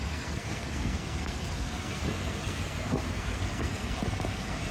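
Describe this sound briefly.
Steady hiss of light drizzle, with irregular sharp taps now and then.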